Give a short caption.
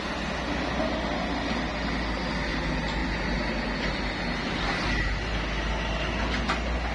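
Heavy diesel trucks passing close by on a road, with engine noise and tyre rumble amid other traffic.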